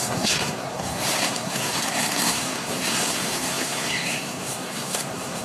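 A small object dropped into a galvanized metal bucket: one sharp tap about half a second in, over a quiet background with faint light ticks and a brief high chirp.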